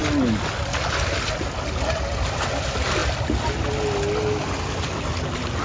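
Water sloshing and splashing as people and cattle wade and are washed in a river, over a steady low rumble.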